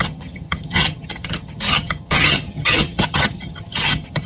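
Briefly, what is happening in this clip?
Table knife scraping across dry toast as it spreads a cold wedge of soft cheese: a run of short, uneven scraping strokes.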